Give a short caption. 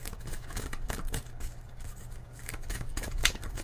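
Deck of oracle cards being shuffled by hand, a rapid, irregular run of crisp card clicks and flicks.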